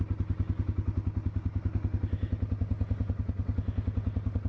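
Pickup truck engine idling close by: a steady, rapid low throb of about a dozen pulses a second.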